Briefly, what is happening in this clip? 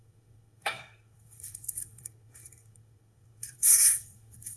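Small plastic toy containers being clicked and pulled open, with beads and sequins tipped out and clinking onto slime in a glass bowl: irregular short clicks and rattles.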